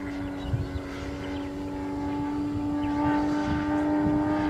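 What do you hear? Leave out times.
DLE 222 four-cylinder gasoline engine on canister mufflers, driving the propeller of a 42% scale Extra 300 radio-controlled aerobatic plane in flight.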